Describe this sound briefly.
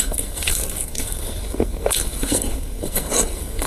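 Close-miked eating sounds: crunchy bites and chewing of a golden fried, cream-filled bun, with about a dozen sharp crackles of its crust as it is torn and bitten.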